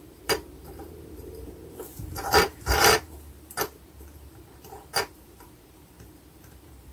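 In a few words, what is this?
soldering iron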